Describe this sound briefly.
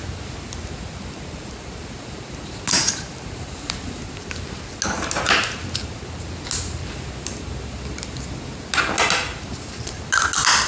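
Scattered sharp clicks and short scrapes from scissors snipping the tips off plastic-cased lipsticks and from handling the lipstick tubes and caps.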